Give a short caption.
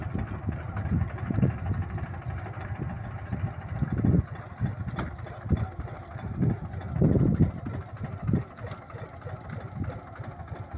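Captain 250 mini tractor's engine running steadily as it pulls a cultivator through the crop rows. Several low thumps come through on top.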